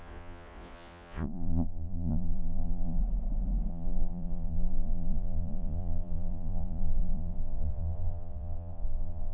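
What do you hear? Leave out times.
Creek-side wind and water noise.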